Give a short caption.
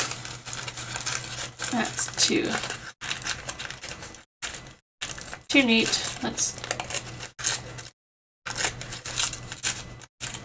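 Thin printed paper being handled, torn and crumpled by hand, in stop-start bursts of crinkling with brief silent gaps.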